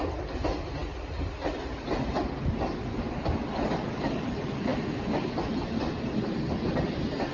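Railway carriage wheels clicking over rail joints as the train runs slowly, heard from on board, with a low rumble underneath.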